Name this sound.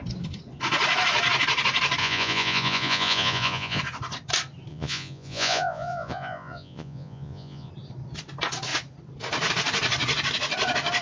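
handsaw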